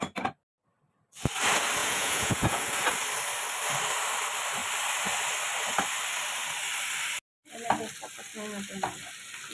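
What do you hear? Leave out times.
Chicken pieces frying in hot oil in a nonstick grill pan.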